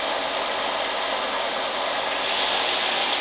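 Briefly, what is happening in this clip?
Bench belt sander running with a wooden try square held against the moving abrasive belt.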